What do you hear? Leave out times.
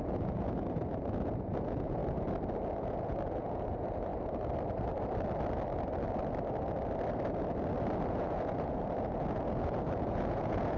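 Steady, muffled wind and road noise of a Honda CBF1000 motorcycle cruising at an even speed, the engine note blended into the rush with no change in pace.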